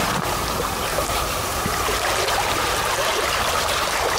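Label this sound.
water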